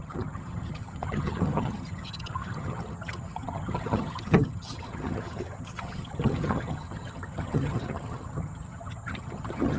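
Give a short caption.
Kayak paddle strokes in river water: splashing and dripping.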